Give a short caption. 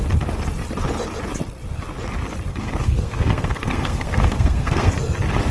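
Mountain bike descending a leaf-covered dirt trail: tyres rolling over dirt and leaves.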